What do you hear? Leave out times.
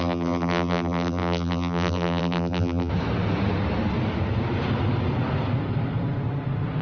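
Twin jet engines of a Boeing 767-300 at takeoff power, climbing overhead: a loud jet rush with a faint whine that slides down in pitch as it passes.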